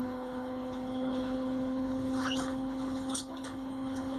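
NEMA 17 stepper motor, driven by a grbl-controlled CNC shield, spinning at a constant step rate and giving a steady whine.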